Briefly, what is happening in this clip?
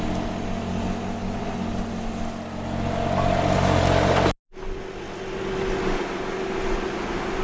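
Heavy farm machinery engines running steadily.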